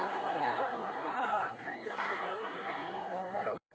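A dense crowd of many people talking and calling out at once. The sound cuts out for an instant near the end.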